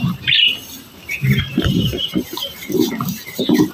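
A zebu cow munching dry chopped straw fodder, with irregular low crunching and rustling as it grazes with its muzzle in the feed. Two short high bird chirps come near the start.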